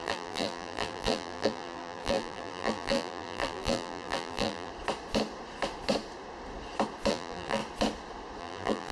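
Drop-weight wood penetrometer being worked by hand: the weight slides down the steel rod and strikes its stop again and again, about two or three sharp knocks a second. Each blow drives the pin further into a decaying log, and the number of drops gauges the wood's density and so how far it has decomposed.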